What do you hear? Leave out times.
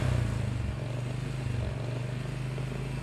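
Royal Enfield Thunderbird 350's single-cylinder engine idling steadily.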